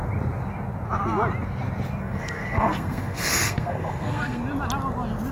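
Distant shouts and calls from soccer players across an open field, over a steady low background rumble, with a single sharp knock just after three and a half seconds in.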